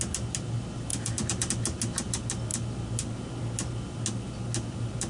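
Rotary cycle selector knob of an Admiral (Whirlpool) belt-drive washer clicking through its detent positions. It starts with two quick runs of rapid clicks, then slows to single clicks about half a second apart, as the knob is turned to bring up the diagnostic self test.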